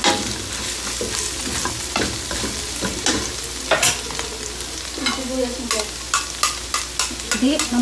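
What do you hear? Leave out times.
Minced garlic and ginger sizzling in hot oil in a wok, with a metal ladle scraping and clicking against the pan as it is stirred.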